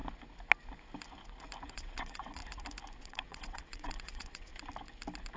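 Mountain bike rolling over a rough, muddy trail, heard from a camera mounted on the rider or bike: a constant irregular clatter of small clicks and rattles over a steady low rumble. One sharper knock comes a little under half a second in.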